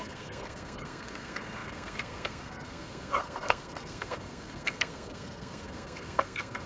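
Irregular light clicks and taps from hands working inside a car's front wheel arch over a steady hiss, some clicks coming in quick pairs.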